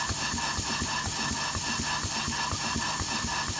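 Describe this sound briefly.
Stuart Turner Victoria model mill steam engine running steadily, with a light, even ticking from its moving parts and a hiss that pulses with each stroke.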